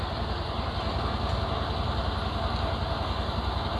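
Steady low hum with an even background hiss, machine-like and unchanging.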